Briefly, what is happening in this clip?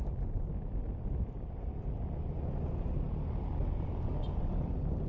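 Steady, loud wind rumble on the microphone of a camera riding on a moving motorcycle, mixed with vehicle and road noise, with a couple of brief clicks.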